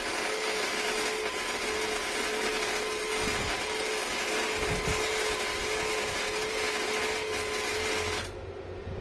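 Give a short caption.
Gasless flux-core wire welding with a Stahlwerk MIG 135 M IGBT inverter welder: the arc crackles steadily with a steady hum under it.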